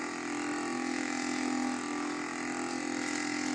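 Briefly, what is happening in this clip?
Handheld electric massager's motor running with a steady hum.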